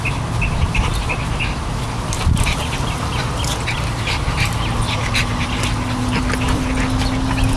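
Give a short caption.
A pug and a larger long-haired dog play-wrestling, with irregular short low grunts and growls and scuffling.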